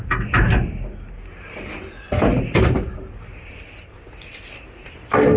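Hammer blows on the steel pin at the top of a dump truck's hoist cylinder, driving it out: a few light knocks, two heavier strikes about two and a half seconds in, a pause, then a loud strike near the end.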